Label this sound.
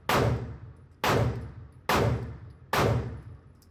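pistol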